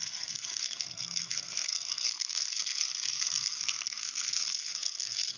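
Plastic biscuit packet crinkling in a dense, steady crackle as a chocolate chip cookie is crushed inside it and its crumbs are shaken out.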